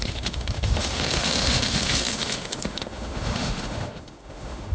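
Close rustling of cloth with many small clicks and knocks of stones being handled near the microphone. It is loudest in the first three seconds, then quieter.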